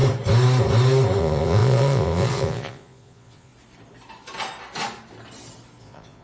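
Tire changing machine turning a car wheel as the tire is worked off the rim: a loud wavering tone with rubbing noise for about three seconds, then stops. A couple of short knocks follow as the tire is handled free of the wheel.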